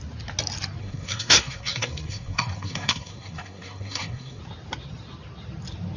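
Balut (fertilized duck egg) shells being cracked and peeled by hand: irregular small crackling clicks, the sharpest about one and a half seconds in, over a steady low rumble.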